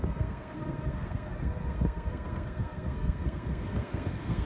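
Ride noise from inside a small open-sided vehicle moving along a road: a steady, rough low rumble of the vehicle and the air rushing past.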